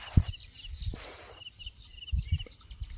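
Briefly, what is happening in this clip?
Outdoor ambience of birds and insects chirping, with a low rumble through the first two-thirds.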